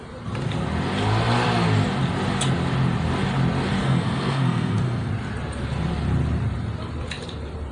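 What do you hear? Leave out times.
Cutlery and dishes clinking during a meal.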